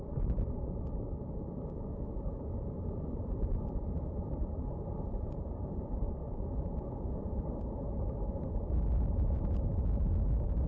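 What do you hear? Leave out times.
Wind rumbling on a bike-mounted camera's microphone at riding speed, with many small crackles.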